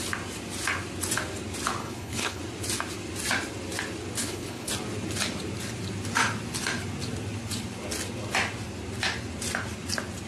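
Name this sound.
spoon and bowl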